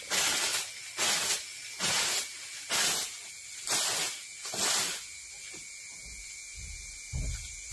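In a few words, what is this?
broom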